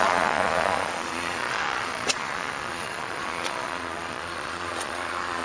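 Road traffic passing by, with one vehicle swelling past about half a second in and fading away, over a faint steady low hum. A single sharp click comes near two and a half seconds in.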